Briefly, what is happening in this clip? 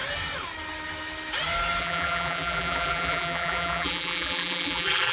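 Rhythmic rubbing strokes of a pad working Osmo Polyx-Oil into ash and mahogany rails, with a few knocks between runs.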